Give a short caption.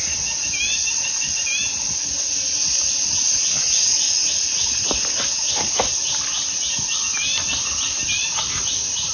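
Forest ambience.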